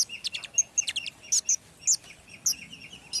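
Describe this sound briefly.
Orange-headed thrush (kemade) singing: a busy run of short, high, sharp chirps and whistles, over a buzzy trill that comes and goes in stretches.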